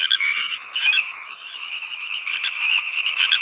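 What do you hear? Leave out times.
Frogs calling in a chorus.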